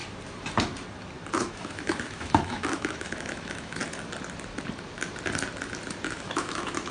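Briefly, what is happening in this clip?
Irregular small taps and splats of paint being dripped and flicked onto a canvas laid on the floor, a few landing louder than the rest.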